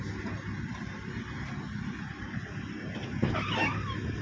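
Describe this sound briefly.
Car engine running at low speed, heard from inside the cabin as a steady low hum with road noise.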